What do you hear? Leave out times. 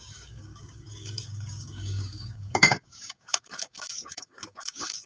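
A spatula scraping and knocking against the side of a stainless steel pot while thick curry gravy is stirred.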